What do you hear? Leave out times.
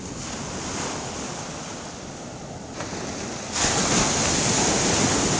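Rough sea surf on a sandy beach, waves breaking and washing up the shore.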